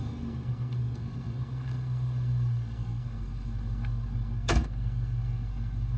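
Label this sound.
car engine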